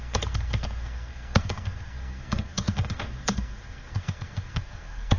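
Typing on a computer keyboard: a run of uneven, closely spaced key clicks.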